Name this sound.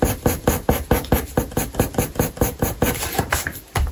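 pencil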